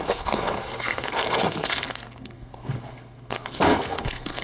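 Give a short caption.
Foil trading-card pack wrapper crinkled and torn open by hand, with the cards pulled out.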